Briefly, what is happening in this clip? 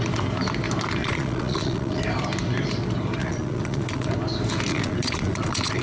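A plastic bag crinkling as it is squeezed to pipe pudding into plastic popsicle molds.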